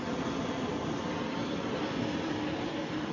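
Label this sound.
propane torch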